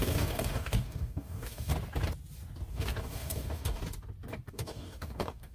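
Small plastic push-pin cap covers being prized out of car console trim by fingers: faint scattered clicks and rubbing of plastic, over a low steady rumble.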